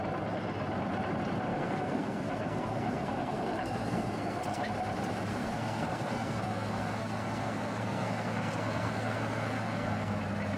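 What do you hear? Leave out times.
Caterpillar 963C track loader working, its diesel engine running steadily under load as it pushes dirt with its bucket.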